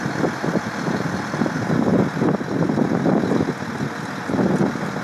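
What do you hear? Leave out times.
Heavy diesel truck engine idling steadily, with irregular low gusty rumbles over it throughout.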